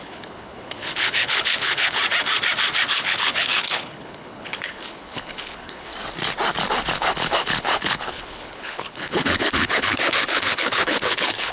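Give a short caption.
Small hand saw cutting through a branch in quick back-and-forth strokes. The sawing comes in about five bursts, with short pauses between them.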